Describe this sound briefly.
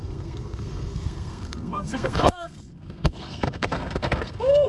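Electric onewheel with a SuperFlux hub motor climbing a steep dirt hill: a steady low rumble from the tyre on rough ground, with a few short grunts from the rider.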